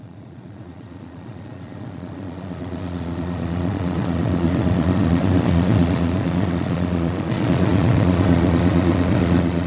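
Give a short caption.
CSX freight train's diesel locomotives approaching a grade crossing, engine and rail noise building as they near. The locomotive's air horn sounds a chord in the crossing pattern.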